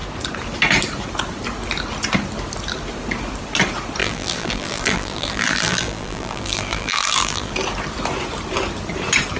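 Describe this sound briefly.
Close-up eating sounds: crisp papad crunched in irregular sharp crackles, about a dozen spread out, with quieter chewing between them.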